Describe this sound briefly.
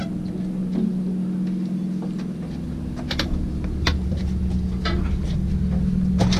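A boat engine running steadily with a low hum, with scattered knocks and clicks of gear and a landing net being handled on the deck.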